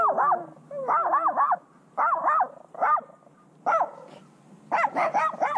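Small dog yapping in quick bursts of high-pitched barks, groups of two to four with single barks between, about one burst a second. A falling whine runs under the first two bursts.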